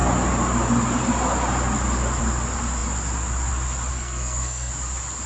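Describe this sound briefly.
Steady high-pitched insect chirring.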